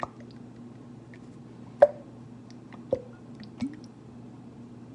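Plastic squeeze bottle of chili sauce being squeezed out into a pot: a few short wet squelches and splats as the thick sauce sputters from the bottle, the loudest about two seconds in, over a low steady hum.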